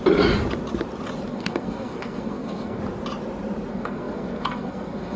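Plastic clicks and knocks from a new coffee machine being unpacked and its parts handled. A louder rustling clatter comes just under half a second in, then scattered light ticks, over a low steady hum.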